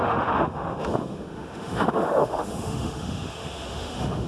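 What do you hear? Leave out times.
Strong wind buffeting the microphone over waves breaking on the beach.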